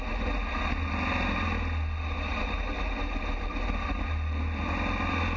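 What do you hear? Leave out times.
Motorcycle V-twin engine running at low speed with a heavy low rumble and wind buffeting on a bike-mounted microphone.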